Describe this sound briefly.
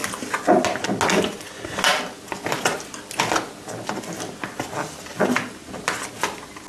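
Thin clear plastic dessert tub crackling and clicking in sharp, irregular bursts as it is gripped, flexed and turned in the hands.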